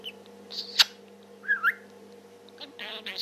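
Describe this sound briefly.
Budgerigar chattering to itself: a quick run of short chirps, a sharp click, a warbling whistle.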